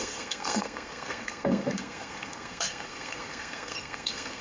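Steady rain hiss, with a few sharp clicks and eating noises from people eating ramen.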